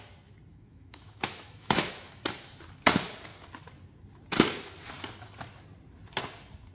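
Plastic VHS cassettes and their cases being handled: a run of about seven sharp plastic clicks and clacks at uneven intervals, with light rustling between them.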